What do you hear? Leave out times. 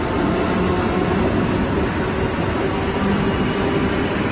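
SL X60B electric commuter train (Alstom) pulling out along the platform: steady rumble of wheels and running gear as the carriages pass, with a whine from the electric traction drive slowly rising in pitch as it gathers speed.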